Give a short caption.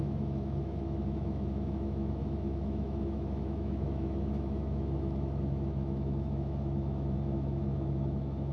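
Saab 340B Plus's GE CT7 turboprop engines and propellers running at steady taxi power, heard from inside the cabin. The result is a constant, even hum with several steady tones in it.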